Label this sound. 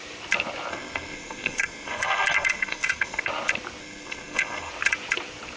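clicks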